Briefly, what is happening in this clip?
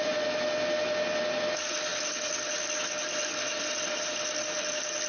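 Metal lathe running with a steady whine while a twist drill in the tailstock bores through a steel tube spinning in the chuck.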